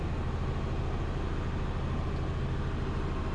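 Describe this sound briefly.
John Deere 4640's six-cylinder turbo diesel engine running, heard from inside the tractor cab while driving.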